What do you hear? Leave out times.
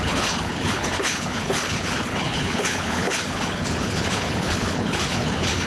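Intermodal freight train of container and tank-container flat wagons rolling past at a steady pace, its wheels clicking irregularly over rail joints.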